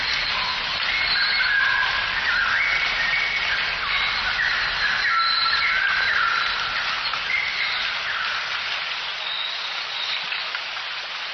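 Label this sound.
bird calls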